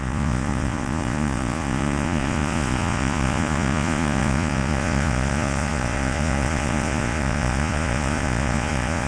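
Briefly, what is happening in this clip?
JCB backhoe loader's diesel engine running at high revs while the machine works.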